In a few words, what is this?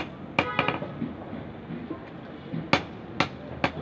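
hammer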